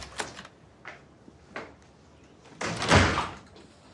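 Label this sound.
door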